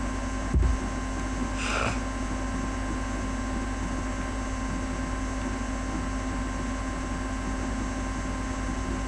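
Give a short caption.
Steady electrical mains hum on the microphone line.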